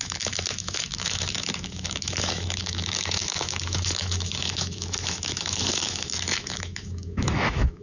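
A plastic cookie wrapper crinkling and tearing as it is pulled open by hand, in a dense run of crackles that stops abruptly near the end.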